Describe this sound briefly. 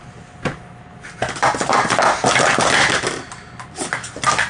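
Plastic sport-stacking cups clattering as they are stacked up into pyramids and brought back down on a mat.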